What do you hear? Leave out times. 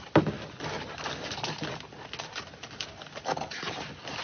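A large hardcover picture book being handled and its page turned.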